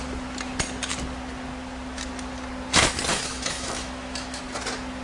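Metal parts of a 68RFE transmission's reverse clutch pack clinking as the hub and plates are handled and lifted out: a few sharp clicks in the first second, then a louder rattle of plates knocking together about three seconds in.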